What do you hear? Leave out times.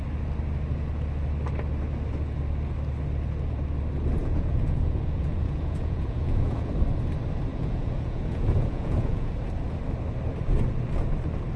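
Inside a moving double-decker bus on a wet road: a steady engine drone and tyre noise.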